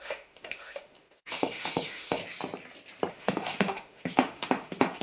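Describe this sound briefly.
A spoon scraping and knocking ground leaf paste out of a steel mixer jar into dosa batter, a few sharp irregular clicks.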